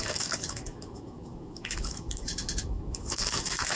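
Plastic Peeps candy package crinkling as it is cut open with a pocket knife: soft rustles and small clicks at first, then a denser run of crinkling near the end.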